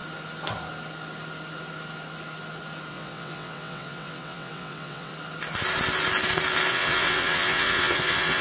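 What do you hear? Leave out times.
MIG welder arc-welding steel.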